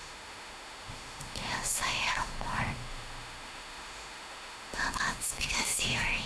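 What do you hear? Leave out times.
A woman's soft whispering in three short breathy phrases, with quiet pauses between them.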